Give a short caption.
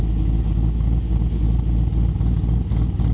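GM LS V8 with a VCM9 camshaft idling through its exhaust, with a noticeable lope that is not rough.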